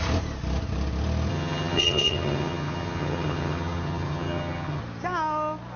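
A camper van's engine just started and running, settling into a steady idle, with two short horn toots about one and a half seconds in. Voices call out near the end.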